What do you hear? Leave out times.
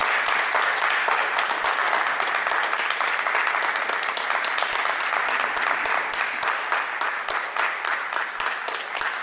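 Audience applauding.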